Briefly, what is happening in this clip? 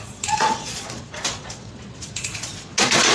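A dog moving about.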